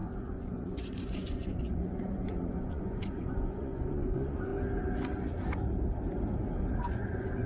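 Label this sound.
engine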